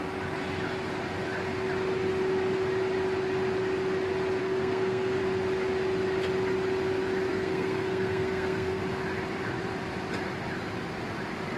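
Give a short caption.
Four-colour flexographic printing press running steadily as the printed PP woven-sack web feeds through its rollers.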